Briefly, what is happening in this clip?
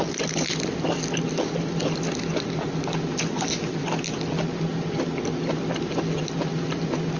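Close-miked biting and chewing of a fresh green-leaf lettuce wrap.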